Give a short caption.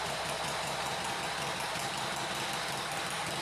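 1988 Harley-Davidson Sportster 883's air-cooled Evolution V-twin engine idling steadily.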